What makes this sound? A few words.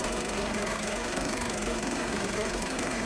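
machine drone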